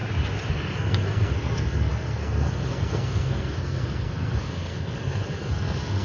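Toyota Tacoma pickup driving slowly over a rocky dirt trail: a steady low rumble of engine and tyres on gravel, with a few faint ticks of stones, heard from a camera mounted outside the body beside the front wheel.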